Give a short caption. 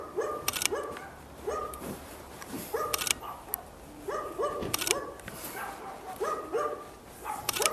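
A dog barking repeatedly in quick runs of two to four barks.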